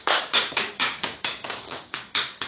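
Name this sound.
hand clapping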